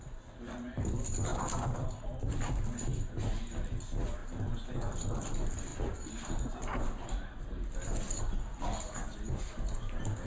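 A Boston terrier playing rough with a plush toy on carpet: irregular scuffling and thuds from paws and toy, with a few short dog noises.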